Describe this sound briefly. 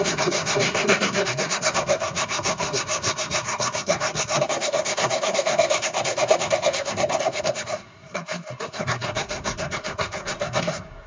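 Hand sanding a wooden saw handle: a strip of abrasive is pulled back and forth around its curves in quick, scratchy strokes.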